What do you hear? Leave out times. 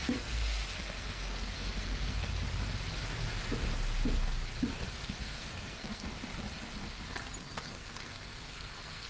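Sliced onions and garlic cooking in cognac over high heat in a stainless steel pan, a steady hiss of sizzling and bubbling. A spoon stirring the pan knocks against it a few times.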